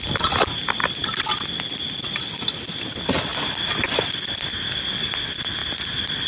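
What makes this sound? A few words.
rustling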